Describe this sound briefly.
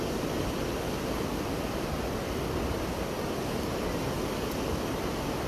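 Steady, even rushing noise with no pitch, rhythm or distinct events, holding one level throughout.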